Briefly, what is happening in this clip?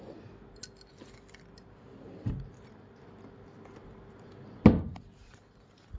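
Scattered knocks and rustling from things being handled.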